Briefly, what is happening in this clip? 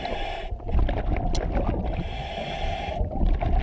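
Scuba diver breathing through a Kirby Morgan EXO-26 full-face mask's regulator underwater.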